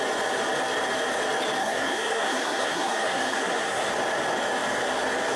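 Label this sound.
forge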